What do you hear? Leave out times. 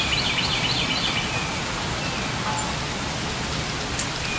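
Steady hiss of wind and falling wet snow in the trees, with a low rumble of wind on the microphone.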